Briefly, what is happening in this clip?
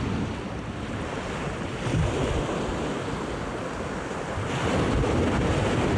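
Small Atlantic surf washing onto the shore in a steady rush.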